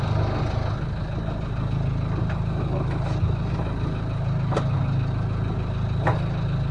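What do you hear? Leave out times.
Boat engine idling with a steady low hum.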